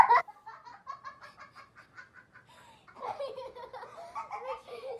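Children laughing: a loud burst of laughter at the start, then a run of short, quiet giggles, then louder laughter again from about three seconds in.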